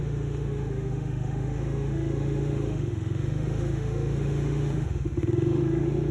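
Off-road vehicle's engine running steadily under throttle. The revs dip briefly twice, about two and a half and five seconds in, then pick up again.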